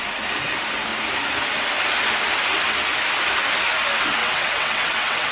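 KATO KiHa 85 series N-gauge model train running over a curved track bridge and round the bend, its wheels on the rails and its motor making a steady rushing, rattling noise that grows a little louder about two seconds in.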